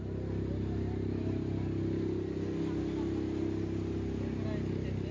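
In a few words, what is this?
motorboat engine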